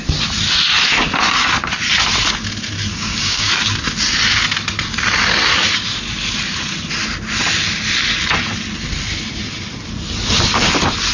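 Pages of an old 1960s paper magazine being turned by hand: three dry rustling sweeps of the paper, with a few sharp crackles and snaps as the pages flip.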